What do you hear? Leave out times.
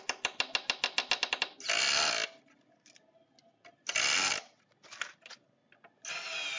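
Cordless drill-driver working on a wooden frame.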